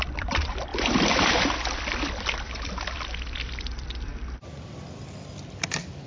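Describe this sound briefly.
Largemouth bass splashing into the water as it is let go beside a canoe.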